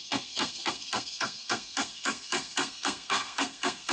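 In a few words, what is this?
hammer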